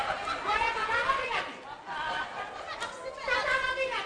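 Speech only: actors talking on stage in a lively exchange.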